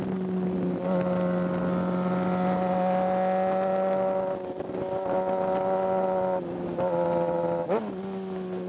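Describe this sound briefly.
A 2007 (K7) Suzuki GSX motorcycle's four-cylinder engine running at a steady mid-range pitch while the bike is ridden through bends, with brief throttle lifts.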